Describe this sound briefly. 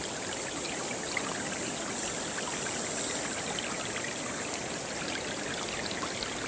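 Small waves lapping along the water's edge: a steady, even wash of water noise with no bird calls standing out.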